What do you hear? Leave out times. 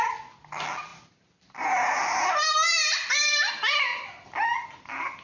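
French bulldog puppy whining and yelping.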